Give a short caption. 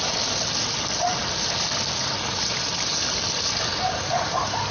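Food frying in hot oil in a large pan over a wood fire.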